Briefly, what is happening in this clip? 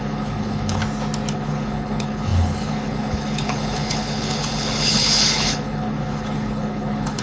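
Scattered computer mouse clicks and key presses over a steady low electrical hum.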